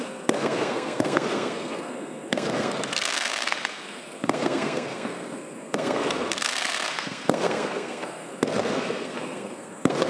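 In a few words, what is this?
fireworks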